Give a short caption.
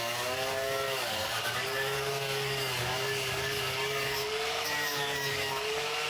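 Handheld electric power tool with a wire brush or stripping disc scouring old, flaking undercoating off a car's steel underbody.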